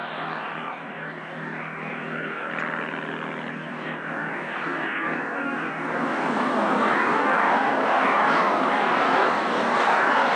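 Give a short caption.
Aerotek Pitts S-2A biplane's six-cylinder Lycoming engine at full throttle for takeoff.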